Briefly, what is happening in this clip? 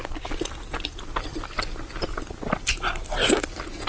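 Close-miked chewing and biting of food: irregular crunchy bites and wet mouth clicks, in quick succession.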